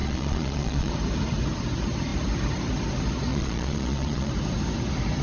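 Steady low rumble of background noise with no bird calls or other distinct sounds.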